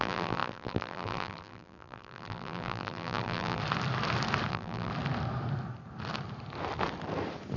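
Rustling and crackling handling noise from a phone propped on a bed, its microphone rubbing against the bedding. Near the end there is one sharp knock as the phone tips over.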